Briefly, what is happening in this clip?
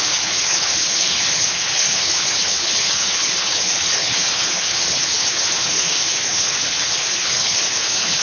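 Waterfall swollen with typhoon floodwater, pouring as a loud, steady rush of water.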